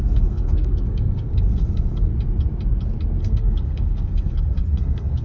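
Turn-signal ticking in a 2018 Chevy Malibu's cabin, quick and evenly spaced, over a steady engine and road rumble from the car in motion. A 'Left Rear Turn Indicator Failure' warning is showing, which goes with aftermarket LED bulbs in place of the stock ones.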